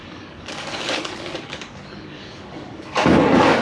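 Loose bolts and small metal hardware rattling and clinking as someone rummages through them looking for a bolt, with a louder scraping rustle about three seconds in.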